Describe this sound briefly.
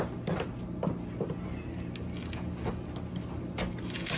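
Plastic trim-removal tools prying at a chrome bowtie emblem stuck to a vehicle's painted body: irregular sharp clicks and taps of plastic on plastic over a steady low hum.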